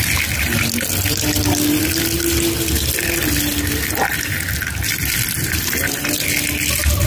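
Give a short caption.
A stream of running water pouring and splashing over a small plastic toy truck held in a hand, rinsing mud off it.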